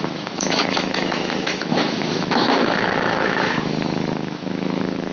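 Young kitten purring quietly and steadily, with a few sharp clicks about half a second in and a short breathy rush around two and a half seconds in.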